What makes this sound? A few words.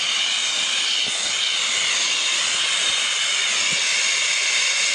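torch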